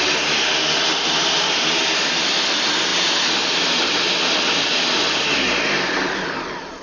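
Ninja Smart Screen blender running at speed, emulsifying eggs and oil into mayonnaise. It is switched off about six seconds in and its motor spins down, followed by a couple of sharp knocks near the end.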